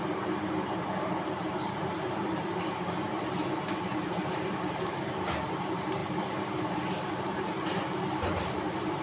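Steady hiss and hum of a kitchen range hood's extractor fan running over the stove, with a few faint clicks.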